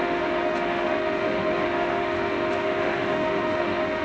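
LeBlond engine lathe running at steady speed with its chuck spinning: a continuous mechanical hum with several steady whining tones.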